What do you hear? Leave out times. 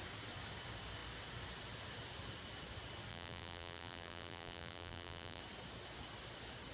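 A woman's long, slow exhale through the mouth as one steady 'sss' hiss: the S-breathing exercise, a drawn-out controlled breath out meant to empty the lungs fully.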